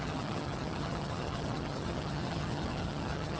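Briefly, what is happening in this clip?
Waterfall rushing: a steady, even roar of falling water.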